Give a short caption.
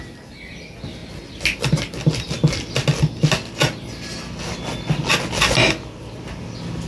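Serrated knife sawing through a whole pineapple's rind and flesh: a string of short rasping strokes and clicks.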